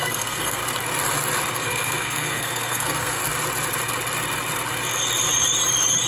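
Sound module of a Mehano Thalys model train playing high-speed-train sounds through its small onboard speaker: a steady electric hum and hiss. About five seconds in, a high whine comes in and the sound grows a little louder, like traction motors starting up.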